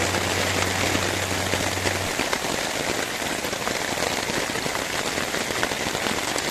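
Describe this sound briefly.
Steady rain falling on a tarp shelter and the surrounding pine woods, an even continuous patter.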